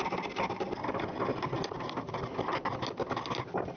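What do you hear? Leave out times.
Flat steel blade scraping and chipping old paint off an old drill's housing: uneven strokes of scraping with many sharp clicks as flakes break away.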